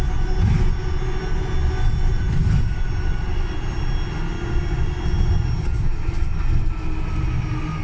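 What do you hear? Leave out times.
Solaris Urbino 12 Hydrogen fuel-cell electric bus running.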